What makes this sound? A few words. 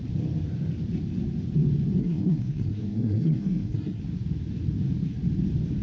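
thunder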